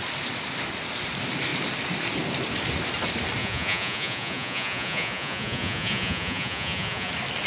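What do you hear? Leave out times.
Hailstorm: small hailstones mixed with rain falling steadily on concrete paving, a dense hiss with many sharp ticks of individual stones striking.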